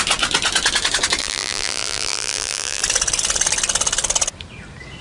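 A rapid, even rattle of many sharp pulses a second, stopping abruptly about four seconds in.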